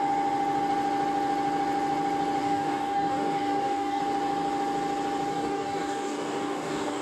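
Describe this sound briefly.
Richpeace computerized multi-head sewing and perforation embroidery machine running, its needle heads stitching a diamond quilting pattern into thick padding.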